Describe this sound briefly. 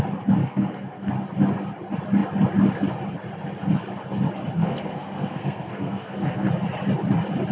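Continuous rumbling background noise that rises and falls irregularly in loudness, with no speech.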